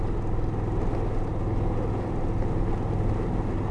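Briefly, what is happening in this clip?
V-twin touring motorcycle cruising at highway speed, heard from the rider's seat: a steady engine drone with wind rush.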